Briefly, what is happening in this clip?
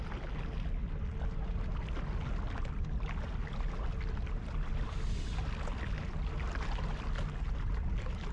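Wind rumbling on the microphone.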